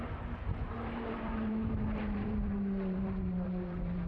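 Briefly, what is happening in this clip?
Pilatus PC-21 turboprop trainers flying past in formation, a loud steady propeller drone that slides slowly down in pitch as they pass.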